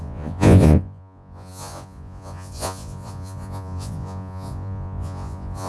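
Handling noise from a phone being moved about: a loud rubbing scrape on the microphone a little under a second in, then quieter scattered rustles and clicks.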